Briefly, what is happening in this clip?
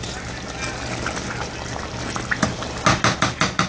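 Thick egusi soup bubbling as it simmers in a pot under a glass lid.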